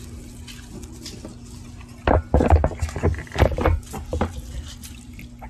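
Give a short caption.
Hands working a sphagnum-moss root ball into a small terracotta pot.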